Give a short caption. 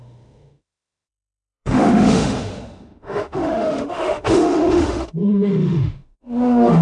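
Tiger roars.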